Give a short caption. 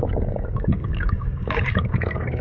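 Underwater sound through a GoPro's housing.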